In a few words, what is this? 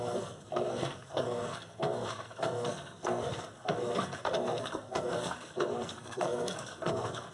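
washing machine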